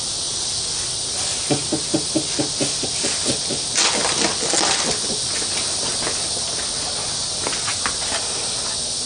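A steady high hiss of outdoor background noise. About one and a half seconds in comes a quick run of soft, evenly spaced knocks, followed by two sharp clicks about a second apart.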